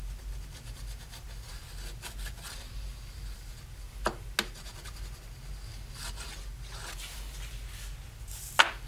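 Hand tool rubbing and scraping across a copper printmaking plate in irregular strokes, with a few sharper scrapes about halfway through and near the end, over a steady low hum.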